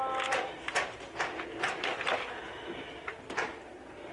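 Airsoft gunfire: a run of sharp cracks, about two a second for the first half, then one more later on.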